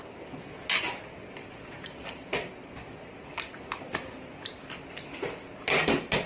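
A person chewing a spoonful of ugadi pachadi: quiet, scattered mouth clicks and smacks, with a louder cluster of short sounds near the end.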